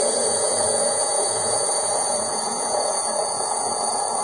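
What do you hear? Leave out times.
Small SOWTECH 3.5-bar steam espresso machine letting out steam.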